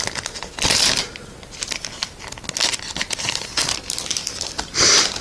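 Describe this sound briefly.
Cardfight!! Vanguard booster pack wrapper being crinkled and torn open by hand: several short, loud crinkling bursts with lighter crackling between them.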